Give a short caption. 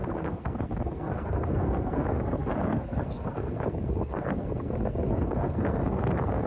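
Wind buffeting the microphone: a loud, rough rumble that rises and falls in gusts.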